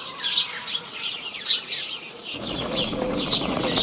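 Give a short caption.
Birds chirping steadily.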